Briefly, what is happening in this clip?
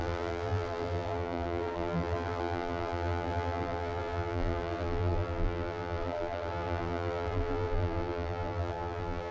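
Doosan DX225LCA hydraulic excavator's diesel engine running steadily under load, its pitch wavering slightly as the hydraulics work the boom and bucket.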